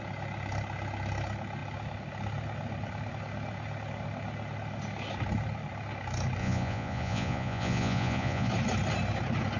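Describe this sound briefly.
Mahindra Sarpanch tractor's diesel engine running steadily under load as it drives a Shaktiman rotavator through dry soil.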